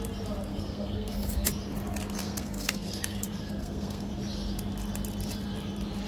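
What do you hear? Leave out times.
Plastic wrapper of a jelly candy crinkling and crackling as fingers twist and peel it open, with sharp little clicks throughout.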